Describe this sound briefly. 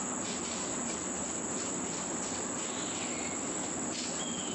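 Steady, high-pitched drone of insects in late-summer woods.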